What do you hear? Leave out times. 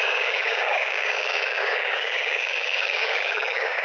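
A pond chorus of many frogs calling at once, a dense, overlapping mass of repeated calls that swells and eases in waves.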